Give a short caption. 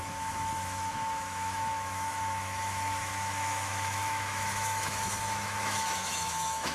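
Sri Lanka Railways railbus, a road bus converted to run on rails, moving slowly along the track.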